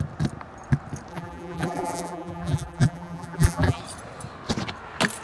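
A bunch of keys jangling, with a series of sharp clicks and knocks as a key works the lock of a camper trailer's exterior storage compartment door and the door is opened.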